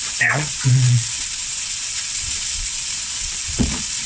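Duck breast sizzling steadily in a frying pan. Brief clatters of kitchenware break in, the loudest about half a second in, then a couple of knocks near the end as a saucepan of rice is stirred with a wooden spoon.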